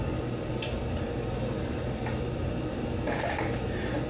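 A few light brush strokes through a long straight human-hair wig, the clearest about three and a half seconds in, over a steady low hum.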